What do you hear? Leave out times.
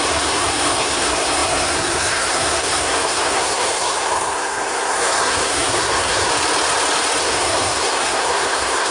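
Fire engine idling close by: a loud, steady engine drone with no siren.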